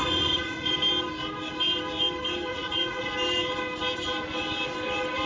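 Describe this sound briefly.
Many car horns honking in protest from a slow column of cars, short blasts and longer held tones overlapping into a continuous din, with car engines underneath.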